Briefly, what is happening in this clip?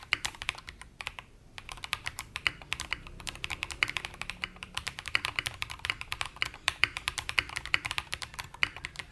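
Steady, fast typing on a custom mechanical keyboard fitted with lubed Durock POM switches, a POM plate and Akko XDA keycaps.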